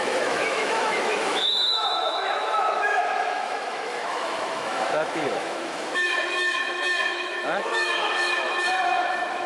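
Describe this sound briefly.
Players and coaches shouting and calling during a water polo game, their voices echoing in an indoor pool hall, with a few short high steady tones among them.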